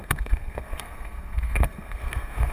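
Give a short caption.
Mountain bike riding fast down a rough gravel and dirt trail, heard from a camera mounted on the bike: tyres crunching over loose stones with frequent knocks and rattles over bumps.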